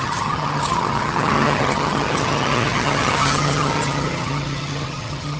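A motor vehicle engine running close by, a steady low hum that swells to a peak about three and a half seconds in and then eases off, as when a vehicle passes.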